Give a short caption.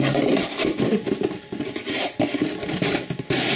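Cardboard boxes and shrink-wrapped card packs handled close to the microphone: scattered taps, rubs and scrapes of card stock, with a few louder clusters of sliding and shuffling.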